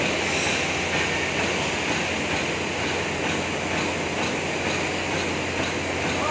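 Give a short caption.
Tetra Pak carton conveyor line with its straw applicator machine running: a steady, dense mechanical clatter of cartons and machinery over a constant low hum.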